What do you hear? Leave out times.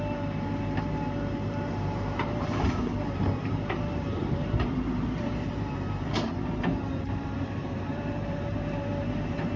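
JCB 3DX backhoe loader's diesel engine running steadily with a steady whine on top as the backhoe bucket digs into soil and stones.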